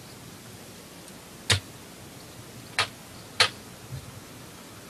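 Three sharp clicks from an M4A1 BB gun's mechanism, the last two close together about half a second apart.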